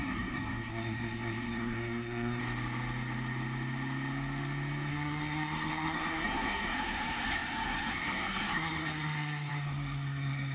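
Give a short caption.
Spec Racer Ford's four-cylinder engine running hard at racing speed, heard from the open cockpit.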